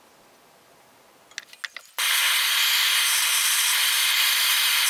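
A few sharp clicks, then a Bernzomatic propane torch burning with a steady hiss from about two seconds in.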